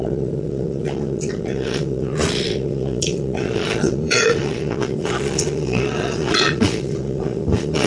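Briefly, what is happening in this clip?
A man burping a few times after drinking.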